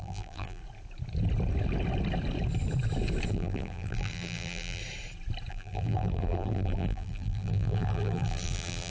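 Scuba diver breathing through a regulator underwater: a hiss on each inhale followed by a longer, louder bubbling exhale, about two full breaths.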